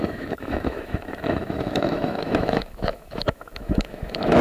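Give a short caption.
Water sloshing and gurgling around a camera as it goes under the sea surface.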